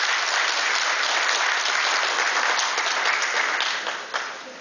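Audience applauding: dense, steady clapping that thins out near the end and cuts off suddenly.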